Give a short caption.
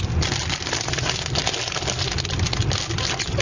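Plastic snack bag crinkling and rustling as it is handled, over a steady low rumble of the car.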